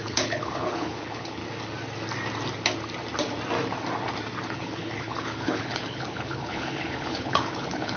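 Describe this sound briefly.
A thick salan of cluster beans, potatoes and mutton bubbling and boiling in an open aluminium pressure cooker.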